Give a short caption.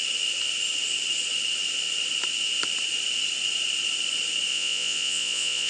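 Insect chorus: a continuous high-pitched drone with faint repeated chirps above it. A few sharp clicks sound over it.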